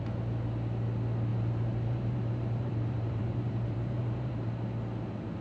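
A steady low hum under an even hiss: constant background noise from a running machine in the room, with no speech.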